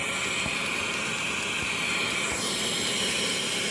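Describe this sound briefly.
Submerged arc welding rig running on a stainless steel seam: a steady, loud mechanical hiss with a constant high whine through it.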